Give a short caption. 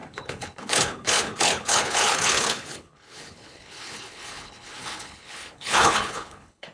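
DeWalt 20-volt impact driver hammering lag bolts out of a sliding-door rail, in several bursts.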